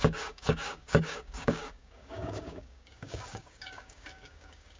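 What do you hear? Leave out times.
Knife chopping bell peppers on a wooden cutting board.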